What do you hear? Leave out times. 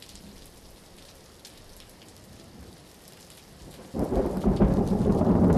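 Thunderstorm: steady rain.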